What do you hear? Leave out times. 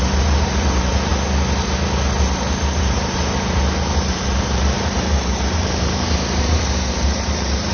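DOFF steam-cleaning lance hissing steadily as a jet of superheated steam plays over a stone window sill, over the constant low hum of the cleaning machine's engine.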